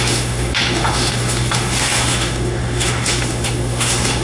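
Scattered soft clicks and crackles as a knife and gloved hands work the rib bones off a salt-crusted, bone-in prime rib roast on a cutting board.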